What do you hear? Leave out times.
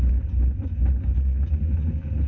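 LS3 V8 of an RCR Ferrari 330 P4 replica rumbling at low speed, heard from inside the cockpit.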